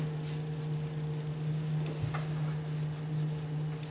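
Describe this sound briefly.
A steady low hum from a running machine, with a few scattered sharp clicks.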